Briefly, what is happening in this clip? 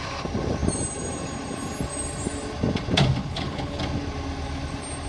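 Side-loading garbage truck collecting wheelie bins: its diesel engine idles and revs, with several sharp knocks and clanks from the bin arm.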